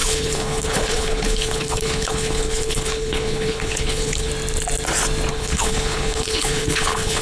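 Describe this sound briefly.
Person eating rice and aloo gobi by hand: scattered soft clicks of chewing and of fingers mixing rice on a steel plate, over a faint steady hum.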